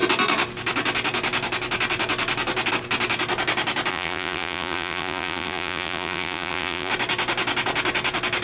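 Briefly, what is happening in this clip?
Radio-scanning spirit box (ghost box) sweeping through stations: a continuous, rapidly chopped hiss of static.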